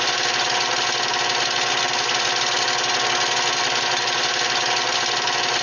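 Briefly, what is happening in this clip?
Film projector running: a steady mechanical whir with a fast, even rattle, starting and cutting off abruptly.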